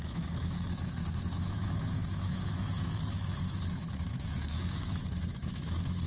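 Twin Rolls-Royce Griffon 58 V12 aero engines of a pulling tractor running steadily at idle, a low even drone with no revving.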